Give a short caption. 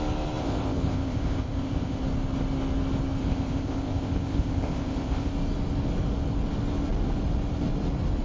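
KTM Duke 125's single-cylinder engine droning at riding speed, heard from the saddle over heavy wind rush on the microphone.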